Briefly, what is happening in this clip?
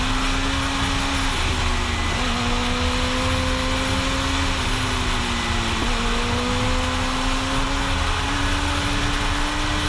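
Suzuki GSX-R1000 sport bike's inline-four engine heard from the rider's position, its pitch rising and falling as the throttle is worked through the bends, over a steady rush of wind on the microphone.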